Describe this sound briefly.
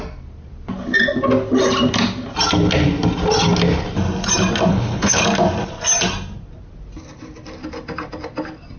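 Metal parts of an antique cast-iron and aluminium cheese slicer handled and taken apart by hand.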